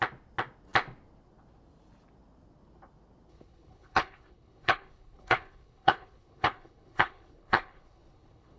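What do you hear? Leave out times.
Freshly sharpened kitchen knife chopping baby carrots on a wooden cutting board.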